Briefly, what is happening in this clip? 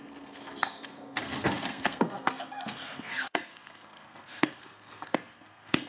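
A basketball being dribbled and bounced on a hard court during a one-on-one game.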